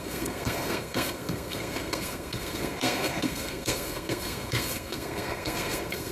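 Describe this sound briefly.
Hands shaping a ball of bread dough, folding and pinching it underneath.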